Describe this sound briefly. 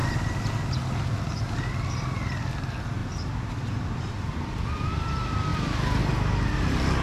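Street traffic of motorbikes and scooters.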